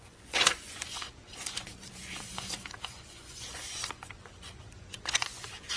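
Paper pages of a handmade junk journal being turned and handled: soft rustling and sliding of tea-dyed paper, with a sharp tap about half a second in and a longer rustle near the end as a page is flipped over.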